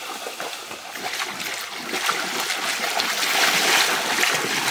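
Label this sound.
stream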